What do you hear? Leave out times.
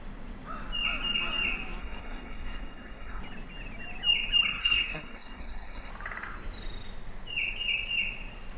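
Spring birdsong.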